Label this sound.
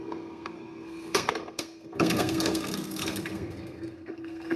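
shredder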